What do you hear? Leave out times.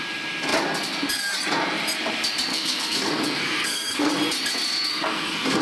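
GROWI firewood saw, a circular saw with a conveyor, running and cutting logs into firewood, with frequent knocks of wood pieces clattering through the machine.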